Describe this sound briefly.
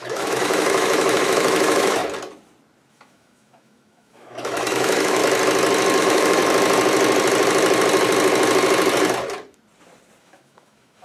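Household sewing machine stitching a trouser inseam in two runs.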